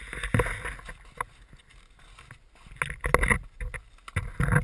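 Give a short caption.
Skis turning through deep powder snow: four swishes of spraying snow.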